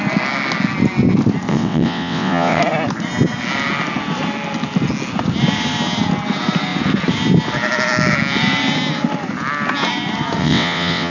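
A large flock of ewes and lambs bleating, many overlapping calls at once, with a few sharp knocks scattered through.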